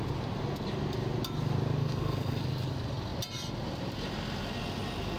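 A metal spatula clinking and scraping on a flat roti griddle, with one sharper clink about three seconds in, over a steady low rumble that swells a little in the middle.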